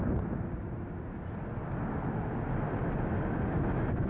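Boeing 777-200's twin jet engines at takeoff thrust during the takeoff roll: a steady, noisy roar, strongest in the low range, that grows louder over the last three seconds as the airliner accelerates toward the camera position.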